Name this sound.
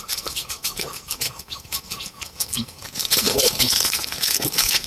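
footsteps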